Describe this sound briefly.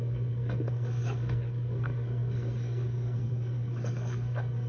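A steady low hum with faint, scattered clicks of someone chewing a bite of smoked beef steak strip.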